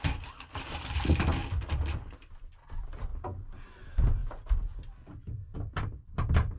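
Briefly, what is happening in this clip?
Helinox lightweight cot being put together: the frame's legs and crossbars clicking and knocking into place.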